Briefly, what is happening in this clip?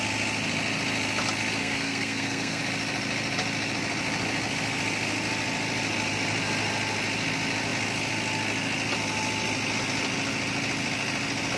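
Mahindra Yuvo 575 4WD tractor's diesel engine running steadily while it powers a tractor-mounted backhoe, with a faint whine that comes and goes.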